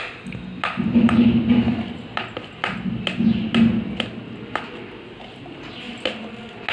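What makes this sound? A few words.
steel tumbler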